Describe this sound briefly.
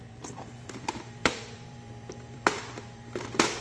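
Plastic clicks and clacks of VHS cassettes and their cases being handled: about a dozen scattered sharp knocks.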